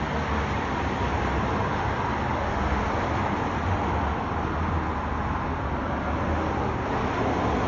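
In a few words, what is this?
road traffic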